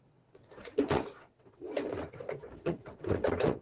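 A run of knocks, clacks and rustling: someone moving about and handling things close by.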